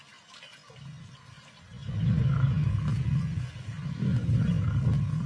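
Lions growling low over a buffalo kill. The growling starts about two seconds in and runs in long bouts, with a short dip a little past the middle.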